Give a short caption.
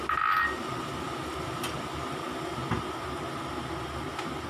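Steady hum of a kitchen fan with a faint steady whine, over a stockpot of soup at the boil.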